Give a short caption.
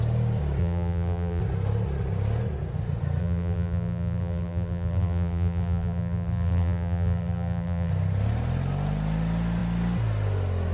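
Small engines of modified off-road lawn tractors running and revving up and down as they crawl over rough trail.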